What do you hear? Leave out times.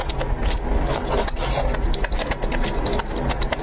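Close-miked chewing of spicy sauce-coated enoki mushroom rolls: a dense, continuous run of wet smacks and crunchy clicks over a steady low hum.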